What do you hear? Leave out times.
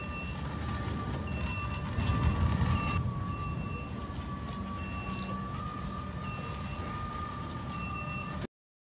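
Self-propelled robot pallet wrapping machine running as it circles a pallet: a steady motor whine over a low rumble.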